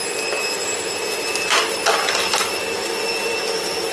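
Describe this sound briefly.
Cardboard wound tokens being popped out of a die-cut punchboard sheet one at a time: about a dozen short sharp snaps at irregular intervals. Under them, a steady hum and high whine from a washing machine running hard.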